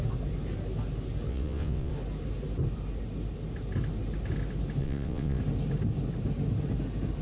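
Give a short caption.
E2-class tram heard from inside the passenger saloon while running along street track: a steady low rumble with frequent short knocks and clunks.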